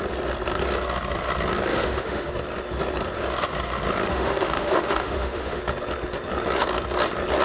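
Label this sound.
hand mixer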